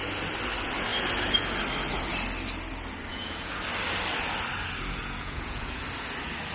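City street background noise: a steady hiss and low rumble of road traffic, with no clear single event.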